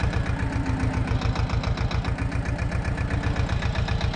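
SAME tractor's diesel engine running steadily under way, a fast, even low chugging, heard close up from the driver's seat.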